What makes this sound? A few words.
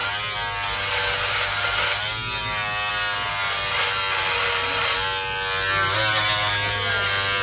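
electric shaver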